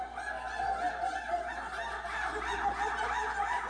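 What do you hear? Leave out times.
A roomful of people laughing together on purpose in high, bird-like voices, a laughter yoga exercise. Many voices overlap continuously throughout.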